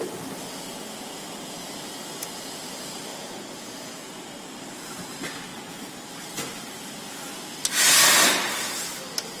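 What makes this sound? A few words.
blow molding machine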